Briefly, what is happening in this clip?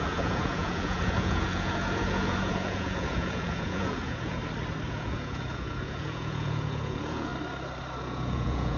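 Motorbike engine running under way, its pitch rising and falling as the throttle opens and closes through the bends, with a steady rush of wind and road noise.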